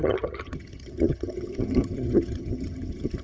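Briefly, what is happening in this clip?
Muffled underwater sound of a diver swimming: water gurgling and bubbling.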